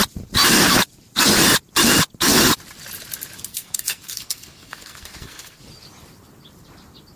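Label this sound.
cordless drill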